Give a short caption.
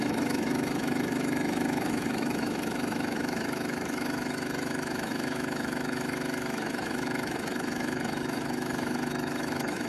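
Scratch-built Tubal Cain 'Polly' vertical model steam engine running steadily under steam.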